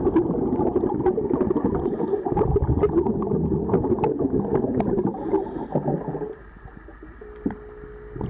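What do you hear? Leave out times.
Scuba diver breathing underwater through a regulator.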